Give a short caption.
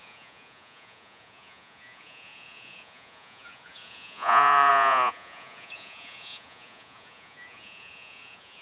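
Sheep bleating.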